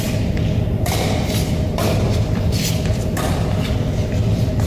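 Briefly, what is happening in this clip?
Badminton rackets hitting a shuttlecock back and forth in a rally.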